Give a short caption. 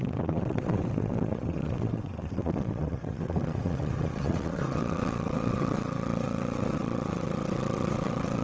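Motorcycle engine running at road speed, mixed with wind and road noise.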